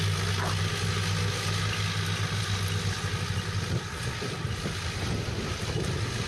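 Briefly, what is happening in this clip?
New Holland T8020 tractor's diesel engine running steadily as it pulls a loaded silage wagon past.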